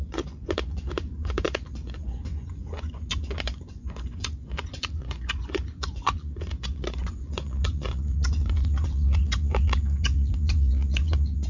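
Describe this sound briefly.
Close-up chewing and crunching of grilled crab shell, with many small crisp cracks and clicks throughout.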